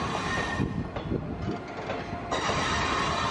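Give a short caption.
Passenger train coaches rolling into the station with a steady rumble and the clickety-clack of wheels over the rail joints.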